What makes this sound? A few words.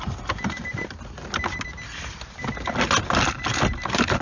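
console trim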